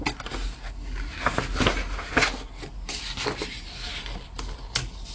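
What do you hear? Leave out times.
Glossy pages of a large hardcover book being turned by hand: soft paper rustling and sliding, with a few short, sharp flaps and taps as pages fall.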